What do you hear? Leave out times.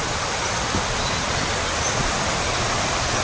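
Steady rushing of a mountain stream and waterfall, with faint high bird chirps now and then.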